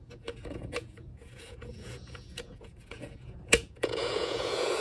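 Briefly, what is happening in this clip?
Scattered button clicks and handling taps on a dbSoars emergency weather radio.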